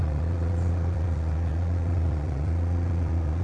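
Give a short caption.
Steady low mechanical drone, an even hum with no change in pitch or level.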